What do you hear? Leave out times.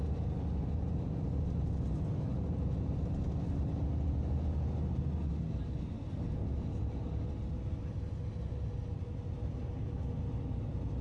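Inside a moving bus: the engine's steady low drone and road noise through the cabin.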